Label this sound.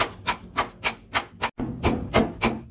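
forging hammer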